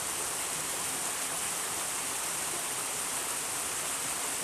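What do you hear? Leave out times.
A small wild mountain brook rushing steadily, the water making an even, unbroken hiss.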